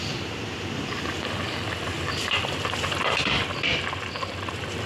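Black chickpea curry bubbling and sizzling in an aluminium pressure cooker pot while being stirred, with a spoon knocking sharply against the pot several times about halfway through.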